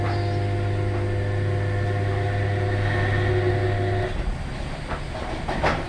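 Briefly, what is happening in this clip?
Inside the carriage of a Class 317 electric multiple unit in motion.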